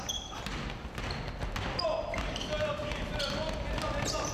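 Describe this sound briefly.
Basketball game in a gym: players' voices calling out across the court over the thud of the ball being dribbled on the hardwood floor, all echoing in the hall.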